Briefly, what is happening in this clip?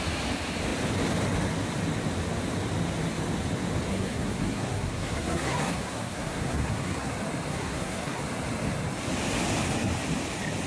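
Waterfall and rapids on the Titovka River.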